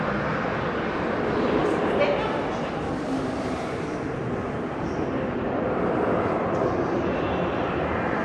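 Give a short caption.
Indistinct chatter of other visitors over the steady background hum of a large exhibition hall.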